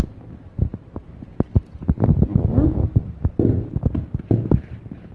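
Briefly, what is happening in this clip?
Plastic bowl being emptied of moistened couscous into a metal couscoussier steamer basket: irregular taps and knocks as the grains are shaken and scraped out by hand.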